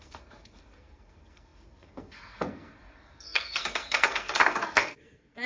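People moving about a classroom: scattered light knocks and footsteps, then about a second and a half of dense clattering, broken off abruptly.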